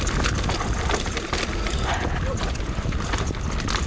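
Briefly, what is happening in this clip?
Wind buffeting an action camera's microphone on a fast mountain-bike descent, a loud steady low rumble, with the clatter and knocks of tyres and bike over a rocky dirt trail.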